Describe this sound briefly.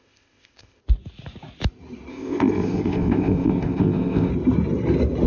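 Siemens WM14S890GB front-loading washing machine in its cottons 40° main wash: a few loud knocks.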